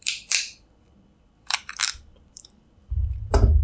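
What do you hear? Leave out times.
Snow crab leg shells cracking and snapping, broken with a metal crab cracker and by hand: a run of sharp, irregular cracks and clicks.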